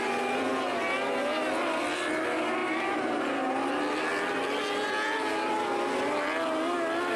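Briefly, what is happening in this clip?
A field of 600cc micro sprint cars racing on a dirt oval, their high-revving motorcycle engines running together at a steady level, many overlapping pitches rising and falling as the cars go through the turns and down the straights.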